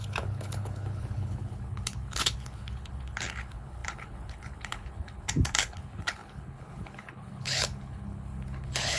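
Plastic clicks and knocks as a recoil starter housing is pushed and seated onto a small two-stroke brush cutter engine, with a short whir of a small electric motor near the end. A low steady hum runs underneath.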